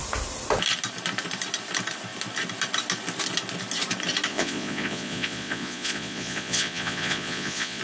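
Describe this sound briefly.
Green chillies, ginger and garlic frying in hot oil in a non-stick pot: a steady sizzle with dense, rapid crackling, and a wooden spatula stirring through the pan.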